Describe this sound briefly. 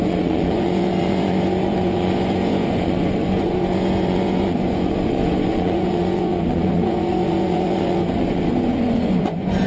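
Holden VK Commodore sports sedan race car's engine heard from inside the cockpit, running hard at high revs.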